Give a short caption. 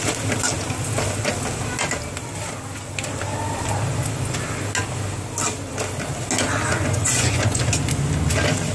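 A metal spoon scraping and clinking irregularly against a steel kadai while noodles are stir-fried, with a few louder knocks, over a low steady hum.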